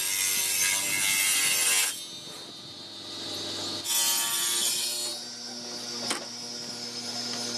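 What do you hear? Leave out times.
Table saw ripping plywood sheet: a steady, noisy cutting sound over the whine of the running blade. It drops away and comes back abruptly several times.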